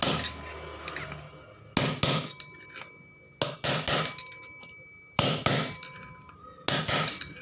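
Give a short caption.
Hammer blows on a metal drift driving a new bearing into a Yamaha Mio Sporty's CVT pulley: sharp metal-on-metal taps, mostly in twos and threes. Each tap leaves a short metallic ring.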